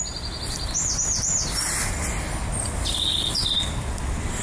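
Songbirds singing in short bursts: quick high trills and looping whistled phrases, with pauses between them, over a steady low rumble.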